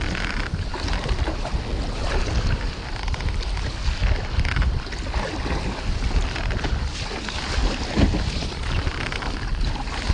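Wind buffeting the microphone, with water splashing and slapping around a kayak as it is paddled through wind-blown chop. An even, surging rush with a heavy low rumble and no breaks.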